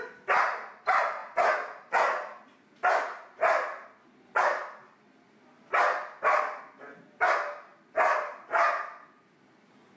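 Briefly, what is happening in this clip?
German shepherd barking at a spot of light on the wall.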